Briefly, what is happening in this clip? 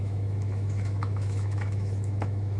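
A steady low hum, with faint scattered clicks and rustles of hands wrapping cloth tape around a battery wire connector.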